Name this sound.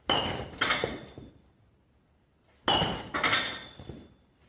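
baseball bat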